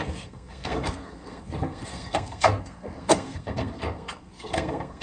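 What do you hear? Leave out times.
Wire pet cage rattling and clicking irregularly as kittens paw at a pompom wand toy through the bars and the wand knocks against the wire.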